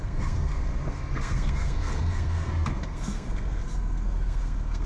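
Old Jeep's engine running as it is driven, a steady low rumble heard from the driver's seat, with a sharp click about three seconds in.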